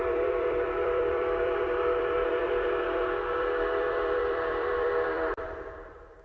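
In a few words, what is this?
train whistle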